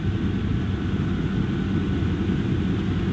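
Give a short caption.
John Deere X9 1100 combine harvesting canola: its six-cylinder diesel engine and threshing machinery run with a steady deep hum and a faint higher whine that comes and goes. The sound grows gradually louder as the combine draws near.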